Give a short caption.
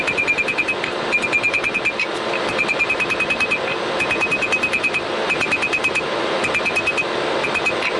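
Hand hammer striking a red-hot steel bar on an anvil, forging it into a knife blade.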